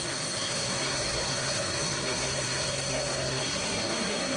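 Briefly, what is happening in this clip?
Steady drone of machine-shop machinery running.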